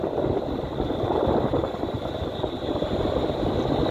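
A vehicle driving along a paved road, with steady engine and tyre-on-road noise and small irregular knocks, plus a faint steady high-pitched tone.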